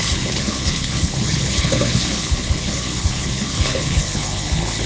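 Chopped onions, with green chilli, ginger and garlic, sizzling steadily in hot oil in a non-stick pan, stirred with a wooden spatula. They are being sautéed in oil without water to soften them.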